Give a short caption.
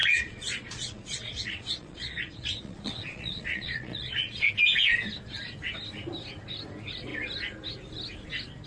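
Red-whiskered bulbuls at the nest while the parents feed the nestlings: a steady run of rapid, high chirps.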